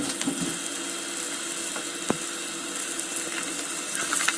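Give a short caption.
Wagyu beef patty sizzling in a cast-iron skillet: a steady frying hiss with scattered pops and crackles.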